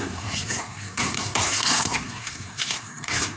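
Chicken-bone broth boiling hard in a stainless steel pot while a slotted spatula stirs and mashes the softened bones, with splashing and several knocks of the spatula against the pot. The loudest splashing comes about a third of the way in.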